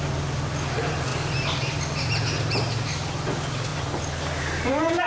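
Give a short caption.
Quavering, bleat-like farm animal calls.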